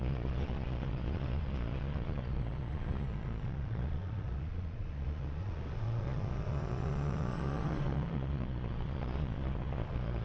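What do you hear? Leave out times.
Mazda MX-5 NB's four-cylinder engine and K&N-filtered intake heard from the bonnet while driving, with wind rushing over the microphone.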